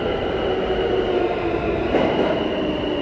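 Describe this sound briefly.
Subway train noise in an underground station.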